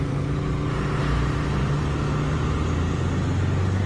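Keeway RKS 100 motorcycle's small single-cylinder engine running steadily at low road speed, with road noise, its pitch shifting slightly about three seconds in.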